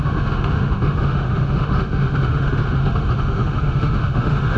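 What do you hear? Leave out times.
Motorboat underway at speed: its engine running with a steady low drone over the rush of water from the wake.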